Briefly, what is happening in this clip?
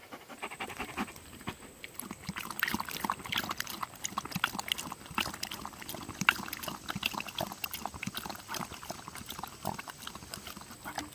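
Greyhound panting quickly and steadily.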